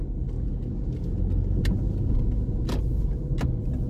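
Steady low rumble of a car heard from inside the cabin, with a few sharp clicks about two, three and three and a half seconds in.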